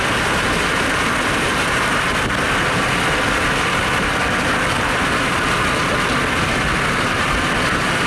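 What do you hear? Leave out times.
Water trickling out of a jon boat's drain hole onto the grass, with a few light clicks.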